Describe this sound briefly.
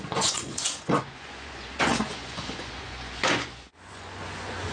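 Drawknife shaving a spruce shake clamped in a wooden shaving horse.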